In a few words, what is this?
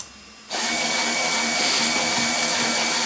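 air compressor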